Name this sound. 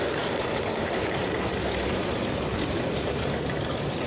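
model train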